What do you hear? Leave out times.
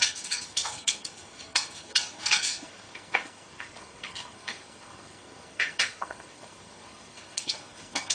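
A small dog and kittens playing on a tile floor: irregular clusters of sharp clicks and light rattles, densest in a few flurries.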